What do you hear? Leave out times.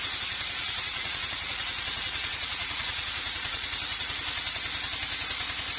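Band sawmill running steadily as its blade cuts lengthwise through a teak log, a constant mechanical drone of the saw drive and blade with a light clatter.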